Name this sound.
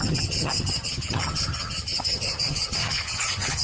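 insect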